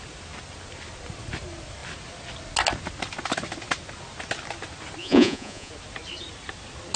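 A few sharp clicks and one louder thump over a quiet background: a double click about two and a half seconds in, the thump about halfway, and another double click near the end.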